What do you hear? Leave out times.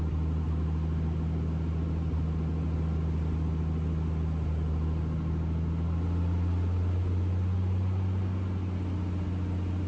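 Light aircraft's piston engine and propeller droning steadily, heard inside the cockpit.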